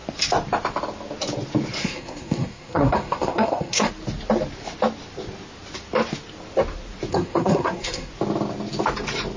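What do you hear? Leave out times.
Westie puppy scrabbling and pawing at chestnuts on a tiled floor against a wooden cupboard.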